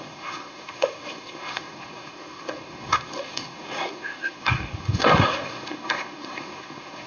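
Light clicks and knocks of the sharpener's drive belt being worked by hand off its metal drive pulley, with one loud slap about five seconds in as the belt comes free.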